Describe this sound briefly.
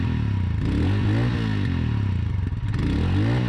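Royal Enfield Scram 411's single-cylinder engine idling steadily.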